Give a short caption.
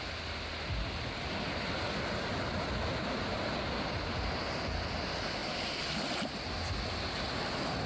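Small sea waves lapping and washing up a sandy shore: a steady hiss of surf with a low, uneven rumble underneath.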